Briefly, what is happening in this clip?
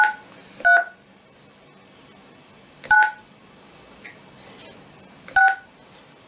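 Touch-tone phone keypad dialing a number: more than a dozen short two-tone beeps, one per key press, at an uneven pace.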